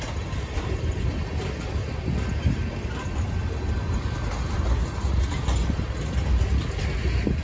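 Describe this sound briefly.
Freight cars of a long CSX train rolling past on the track.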